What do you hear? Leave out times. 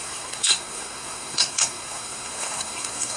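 Two five-week-old Chihuahua puppies play-fighting: short, high yips and squeaks come scattered through.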